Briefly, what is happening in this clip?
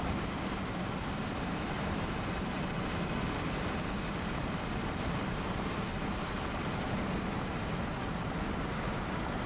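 Strong storm wind rushing steadily across the camera microphone.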